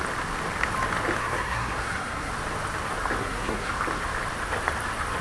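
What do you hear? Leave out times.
Rain falling on a puddle: scattered drops tick against a steady hiss of rain, over a steady low rumble.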